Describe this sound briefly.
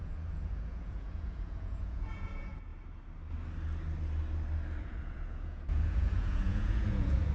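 City street traffic: a steady low rumble of cars and buses.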